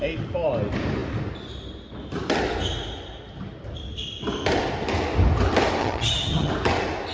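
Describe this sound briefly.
Squash rally: a squash ball struck by rackets and smacking off the court walls in quick, irregular knocks that echo around the court, with shoes squeaking on the wooden floor.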